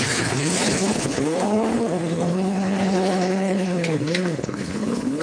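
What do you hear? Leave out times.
Ford Fiesta R5 rally car's turbocharged four-cylinder engine driven hard past on a gravel stage, its revs rising and falling with short dips at the gear changes.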